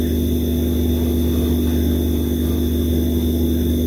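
Steady low electrical hum.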